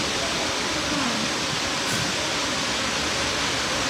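Steady rushing background noise with no distinct event.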